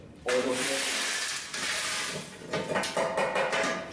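Jaw-crushed rock fragments poured from a metal tray into the steel hopper of a toothed gyratory crusher: a loud rushing rattle for about two seconds, then many scattered clicks as the last pieces drop in.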